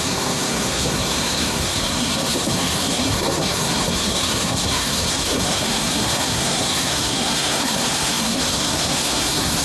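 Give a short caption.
Helicopter turbine engine running on the ground.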